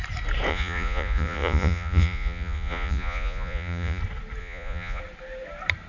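Kayak on shallow water: paddle and water sounds with small knocks on the hull, over a low wind rumble on the microphone, and one sharper click near the end.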